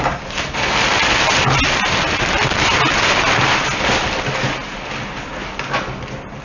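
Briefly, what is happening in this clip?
Rustling of large lengths of lightweight kite fabric being lifted, shaken out and rearranged by hand.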